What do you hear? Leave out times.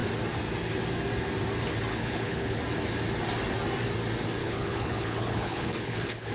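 Vegetables and meat sizzling on a hot Mongolian-barbecue griddle over a steady hum.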